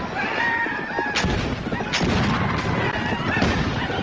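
Film battle sound: gunshots, several sharp reports roughly a second apart, over dense rumbling action noise and voices crying out.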